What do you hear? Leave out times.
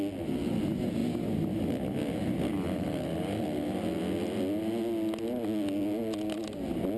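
Motocross bike engine heard up close from the bike at race pace, its pitch climbing and dropping over and over as the throttle is opened and closed through shifts and jumps.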